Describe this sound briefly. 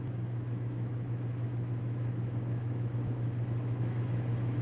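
A steady low hum over a haze of hiss, growing slowly louder, with a few faint clicks.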